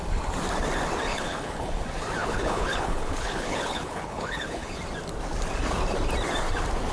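Small waves washing on the shoreline, with wind rumbling on the microphone.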